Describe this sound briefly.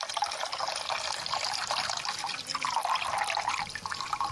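Water pouring in a steady splashing trickle from a cut plastic transpiration bag into a mug as the mug fills; the water was collected from a bush branch by transpiration.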